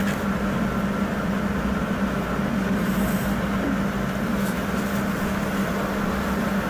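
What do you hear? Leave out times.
Steady low mechanical hum, one constant tone with fainter overtones, unchanging in level throughout.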